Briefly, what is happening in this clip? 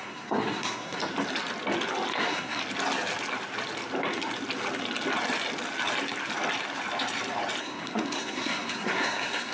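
Thick chilli sambal bubbling and sizzling in a non-stick pan while a wooden spatula stirs and scrapes through it, with a few knocks of the spatula against the pan.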